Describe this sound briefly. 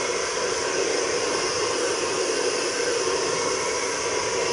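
Handheld hair dryer blowing steadily, its sound wavering slightly as it is moved about over a wet dog's fur.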